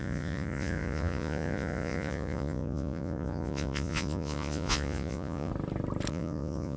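Boat engine running at a steady speed, with a few sharp clicks, the loudest near the end.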